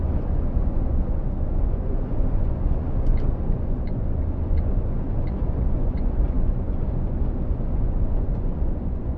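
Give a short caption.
Truck cab at road speed: a steady low engine drone with road noise, heard from inside the cab.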